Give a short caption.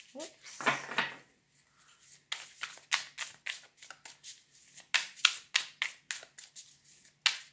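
A tarot deck being hand-shuffled.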